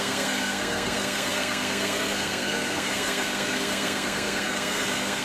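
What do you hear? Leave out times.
1956 Singer 201K sewing machine running steadily on its electric motor with an even hum. It is freshly oiled and cleaned, with a new drive belt, and runs smoothly.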